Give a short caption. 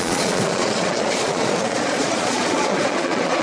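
Victorian Railways K-class 2-8-0 steam locomotive approaching under steam.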